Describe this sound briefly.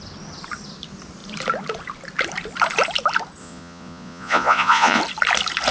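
Hooked brook trout splashing at the water's surface as it is reeled in, in a few short, irregular bouts of splashing with quiet gaps between.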